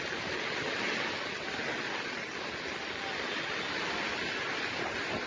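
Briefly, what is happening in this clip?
Steady, loud rushing of heavy rain and fast-flowing floodwater.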